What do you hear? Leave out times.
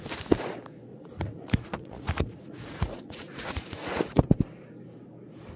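Phone handling noise.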